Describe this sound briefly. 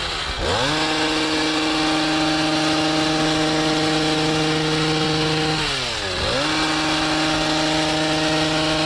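Stihl HS56C two-stroke gas hedge trimmer running at high throttle while its blades shear through a shrub.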